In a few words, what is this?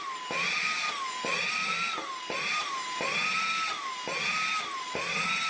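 handheld vacuum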